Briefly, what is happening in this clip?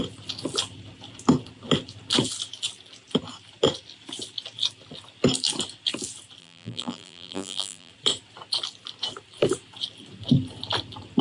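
Close-miked eating by hand: wet chewing and lip smacks, with fingers mixing and scooping curry-soaked rice on a plate. An irregular scatter of short, sharp clicks throughout.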